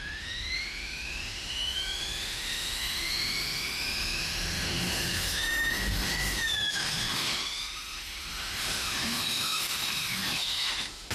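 RC helicopter's motor and rotor spooling up with a rising whine, then clattering strikes as the spinning blades hit things, and a sharp crack near the end, after which the whine falls away.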